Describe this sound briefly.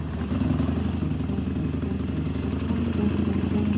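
Motorcycle engine running while the bike rides along, a steady low pulse of firing strokes, with a hiss from the wet road under the tyres.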